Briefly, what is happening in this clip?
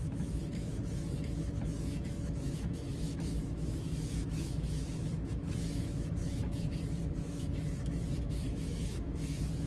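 Fine-grit sandpaper rubbed by hand back and forth along a wooden shovel handle.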